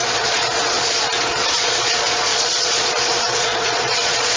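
Close-up eating sounds: crisp rustling and crunching from pizza being chewed and a paper napkin being wiped, with a couple of sharp clicks right at the start.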